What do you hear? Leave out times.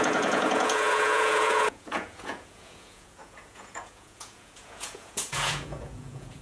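Mini vertical mill's cutter milling a mild steel bar in a vise.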